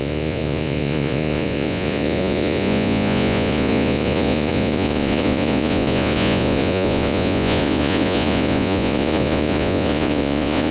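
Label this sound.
snowmobile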